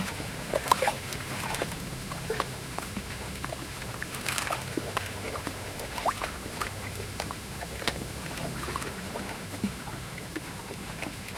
Simpson Lake Shore, Valley Park, Missouri, USA - Simpson Lake Shore
Waves lapping at shore of Simpson Lake. Also sound of wind blowing through dry grass and distant traffic
Missouri, United States, 24 December 2020, ~16:00